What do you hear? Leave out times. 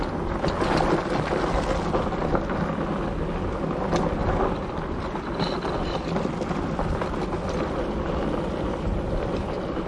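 Wind rushing over the microphone and tyres rolling on a dirt trail while riding an electric bike, with scattered knocks and rattles from bumps.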